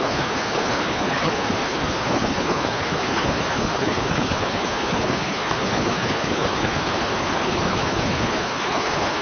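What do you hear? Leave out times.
Glacial meltwater torrent rushing out of the Oberaar Glacier's ice portal: a steady, loud rush of turbulent water.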